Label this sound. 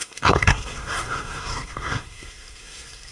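crawling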